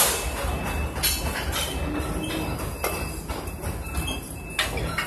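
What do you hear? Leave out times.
Building-site machinery rumble, steady and low, with several short bursts of clatter or hiss spread through it.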